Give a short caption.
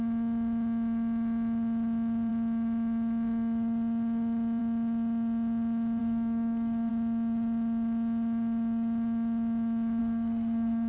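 Steady electrical buzz at one fixed pitch with a string of overtones, carried on the audio track of an analog FPV video recording; the pitch never follows the throttle.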